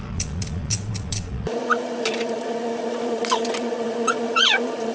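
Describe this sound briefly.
Hands handling small sealant tubes and packaging at a stone countertop: scattered clicks and taps.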